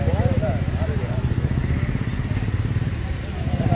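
A motorcycle engine idling close by, a steady low rumble of rapid pulses, with distant voices calling out over it.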